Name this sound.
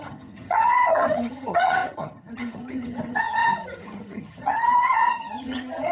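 dog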